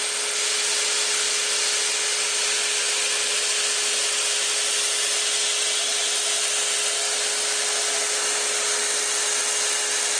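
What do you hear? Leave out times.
Slack-belt grinder running steadily, with a constant hum under a steady hiss of the abrasive belt, as the edge of a large Bowie knife is sharpened against the unsupported belt.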